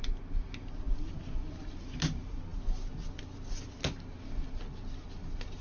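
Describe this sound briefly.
Baseball card packs being torn open and their wrappers crinkled, with sharp clicks and snaps as the cards are flipped through and set down.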